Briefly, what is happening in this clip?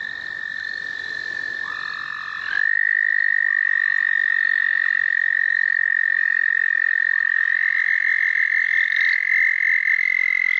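A chorus of American toads trilling.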